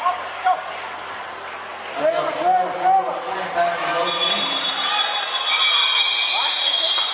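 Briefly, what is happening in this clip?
Voices of a crowd in a large, echoing hall.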